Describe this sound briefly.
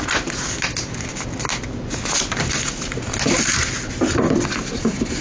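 A sheet of paper being folded and creased by hand on a wooden tabletop: faint, irregular rustling and crinkling, with crisp clicks and scrapes as fingers press the folds flat.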